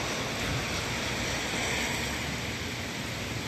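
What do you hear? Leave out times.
Heavy thunderstorm rain pouring steadily, with wind in the trees.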